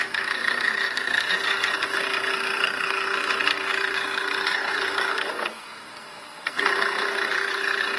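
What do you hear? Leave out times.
Stepper motors of a homemade CNC machine driving its carriage along the axis, a steady buzzing whine with several fixed pitches.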